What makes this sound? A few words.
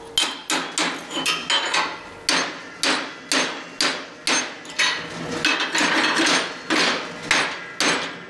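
angle grinder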